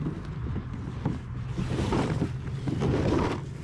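Plastic kayak hull scraping and sliding through tall grass at the water's edge, with irregular swishing and rustling that grows louder in the second half and a sharp knock about a second in. A steady low hum runs underneath.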